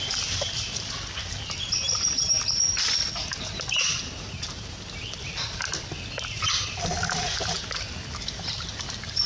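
Birds chirping and whistling, with a high steady whistle held for about a second starting about two seconds in, among scattered short clicks.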